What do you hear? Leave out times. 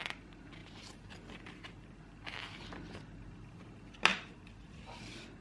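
Paper handling on a table: a booklet and cards are rustled, slid and set down, giving scattered soft swishes and clicks.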